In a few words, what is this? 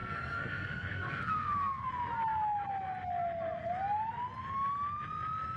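ambulance siren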